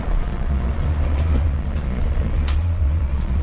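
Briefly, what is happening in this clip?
City bus driving on a snow-packed road: a heavy, steady low rumble of engine and tyres, with the engine note drifting up and down as it changes speed, and occasional clicks and rattles.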